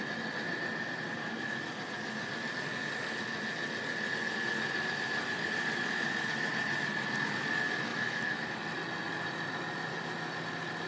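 Level crossing alarm sounder sounding one steady, unbroken high tone while the barriers are down and the warning lights flash, over a steady low rumble.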